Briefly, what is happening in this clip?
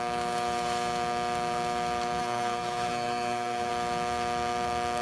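Hobart TIG welder running a continuous arc: a steady electrical hum, with a few faint ticks.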